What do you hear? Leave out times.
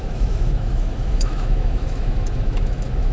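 A Ford vehicle being driven, heard from inside the cabin: a steady low rumble of engine and road noise.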